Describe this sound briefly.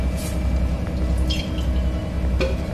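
Hot oil in an aluminium kadai on a gas stove.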